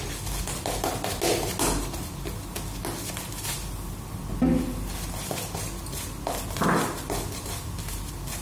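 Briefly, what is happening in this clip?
Shaving brush swishing lather over the face in short strokes.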